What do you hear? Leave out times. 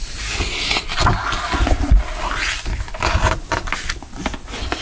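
Close-miked page of a large glossy hardcover picture book being turned: the stiff paper rustles and scrapes, with a couple of sharp snaps as it flips over. Afterwards, hands rub and tap on the page as it is smoothed flat.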